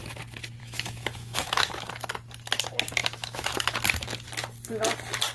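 Plastic blister packaging and cardboard backing of a die-cast toy car crinkling and crackling irregularly as the package is opened by hand.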